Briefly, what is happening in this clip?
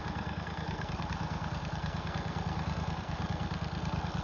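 The 1995 John Deere 345 lawn tractor's Kawasaki FD590V liquid-cooled OHV V-twin engine runs steadily at an even speed, close to the open engine bay.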